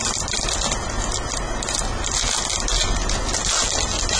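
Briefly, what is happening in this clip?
Trading-card pack being handled: a wrapper crinkling and tearing, and cards sliding and flicking against each other, in an irregular run of quick dry rustles and scratches.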